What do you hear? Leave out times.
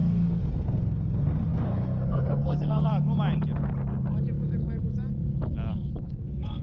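Wind buffeting the microphone with a dense low rumble, ATV engines running and people talking in the background.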